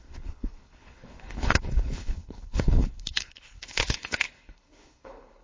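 Handling noise: a busy run of sharp clicks and knocks mixed with rustling, stopping about four and a half seconds in.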